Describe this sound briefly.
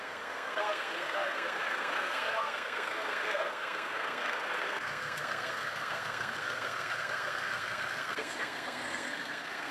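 Outdoor vehicle and engine noise, a steady din.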